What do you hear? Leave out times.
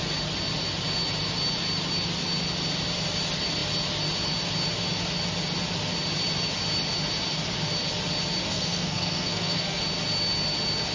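Hydraulic press line and its chain-driven roller conveyor running: a steady, loud machine din with a low hum.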